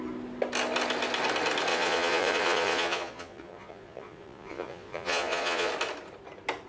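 Sewing machine stitching through fabric in bursts: a fast, even rattle of needle strokes for about two and a half seconds, a pause, then two shorter runs.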